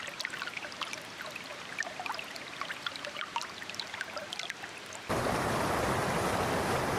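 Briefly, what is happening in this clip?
Shallow mountain brook trickling and babbling over stones, with many small splashes and drips.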